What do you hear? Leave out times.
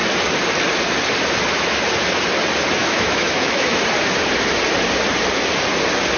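Heavy rain coming down while storm runoff gushes across the street and pours into a metal drain grate.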